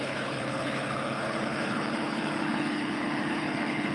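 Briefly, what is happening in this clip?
Diesel engine of a 1992 Vögele Super 1502 wheeled asphalt paver idling steadily.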